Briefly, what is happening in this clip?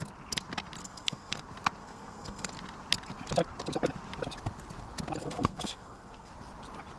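Irregular sharp clicks and light knocks from hand tools and hardware while a dog gate is fitted to a door frame.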